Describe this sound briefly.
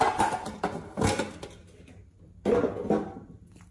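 A small metal tin being handled and opened, rattling and clicking in three bursts of clatter.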